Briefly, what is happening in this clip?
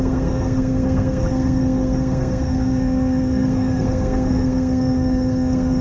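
Twin 2212 brushless electric motors spinning 8x6 propellers on a Sonicmodell Binary model plane at steady cruise: an even propeller hum over rushing wind noise on the onboard microphone.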